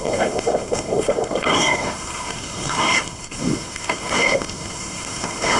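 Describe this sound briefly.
Kothu parotta frying in a hot pan: steady sizzling.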